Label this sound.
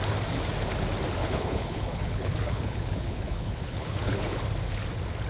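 waves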